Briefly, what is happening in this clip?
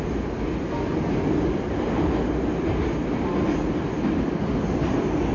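Metro train running, heard loud and steady from inside the carriage.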